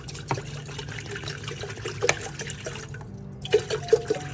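Water pouring from a plastic bottle into a stainless steel electric kettle, the stream splashing against the metal, with a few louder splashes about three-quarters of the way in.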